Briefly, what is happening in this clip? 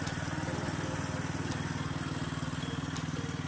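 Cub Cadet riding lawn mower's engine running steadily at an even speed as the mower drives along.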